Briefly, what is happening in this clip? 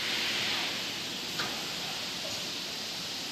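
Holztek HT-280HC CNC panel saw running.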